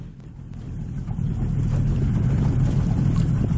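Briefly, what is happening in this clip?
Outboard motor running steadily at cruising speed, driving a small boat across choppy water.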